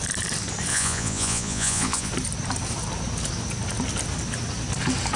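Scattered light crackles and rustles of dry leaves and litter as infant long-tailed macaques pick through the ground, over a steady outdoor background with a faint high whine.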